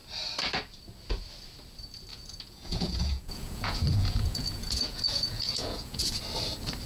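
A couple of sharp knocks, then rustling and handling of a sheet of paper on a desk, with a marker scratching on the paper near the end.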